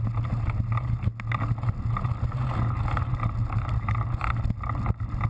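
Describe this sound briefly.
Onboard sound of a cyclocross bike ridden fast over a sandy course: a steady rush and rumble of wind and tyres on the camera's microphone, with frequent knocks and clicks from the bike.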